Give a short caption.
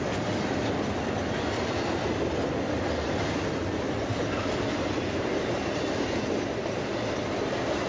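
Double-stack intermodal freight cars rolling past: a steady rumble and clatter of steel wheels on the rails.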